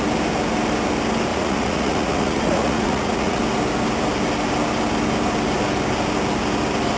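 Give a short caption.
Mobile truck crane's diesel engine running steadily through a heavy lift.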